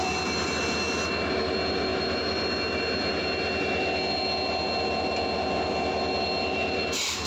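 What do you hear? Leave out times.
A WDP4D diesel locomotive.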